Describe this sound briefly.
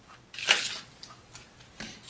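Small palette knife stirring and scraping a stiff, damp cotton-fiber scenery mix in a plastic tub: quiet, uneven scrapes.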